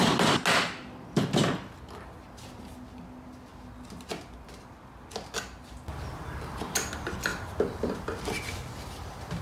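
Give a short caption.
Chisel work on a wooden board.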